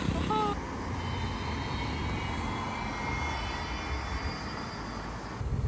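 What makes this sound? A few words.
mini UTV engine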